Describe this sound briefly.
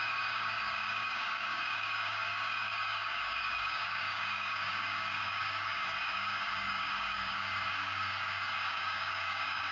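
Sound-decoder diesel engine sound of a British Rail Class 67, its GM-EMD 710 V12 two-stroke, running steadily through the small speaker of an OO gauge model locomotive on the move. The sound is thin, with little low end.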